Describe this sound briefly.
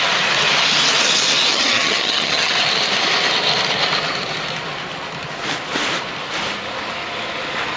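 Bachmann HO scale model train, an EMD GP40 diesel locomotive pulling grain hopper cars, running around a loop of track: the locomotive's small electric motor whirs and the wheels rattle on the rails. The sound grows loud as the train passes close, fades as it rounds the far side.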